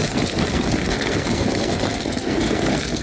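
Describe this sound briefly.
Lumps of wood charcoal tumbling out of a paper sack onto a fire ring of stones: a dense, steady clatter of small pieces, with the paper sack rustling.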